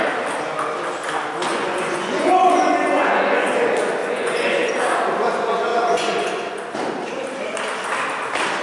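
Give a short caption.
Table tennis ball struck by rubber paddles and bouncing on the table in a rally, short sharp clicks echoing in a large bare hall, with voices talking in the background.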